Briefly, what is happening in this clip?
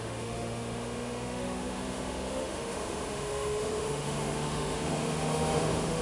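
1963 Maserati 3500 GT Vignale Spyder's straight-six engine pulling the car along the road.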